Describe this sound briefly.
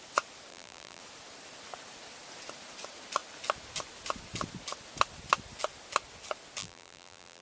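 Cleaver chopping red shallots on a thick wooden chopping block.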